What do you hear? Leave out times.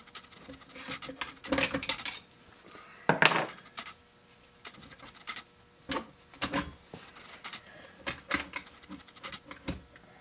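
Metal clinks, knocks and scraping from a Polaris Magnum 500 ATV transmission being taken apart by hand, as the case halves and gears are shifted about.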